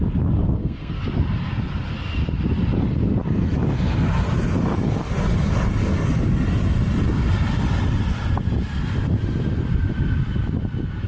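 Twin-engine jet airliner's engines running on the runway: a continuous rumble that builds a little after the start and holds, with a faint high whine in it later on.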